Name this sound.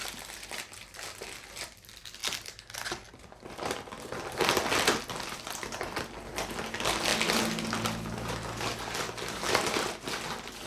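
packaging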